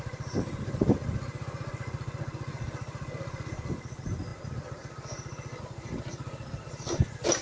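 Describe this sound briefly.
Small motorcycle engine running steadily while riding along a rough dirt track, with a few knocks from bumps.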